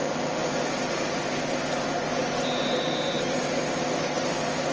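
Steady background hiss with a faint hum beneath it, and a faint thin high tone for under a second about three seconds in.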